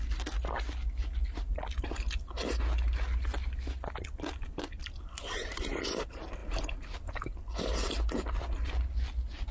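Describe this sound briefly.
Watermelon being bitten and chewed close to the microphone: crisp, juicy crunches in quick succession, with a metal spoon scooping the melon flesh.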